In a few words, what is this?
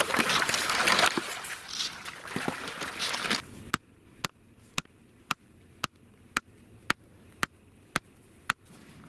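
water and ice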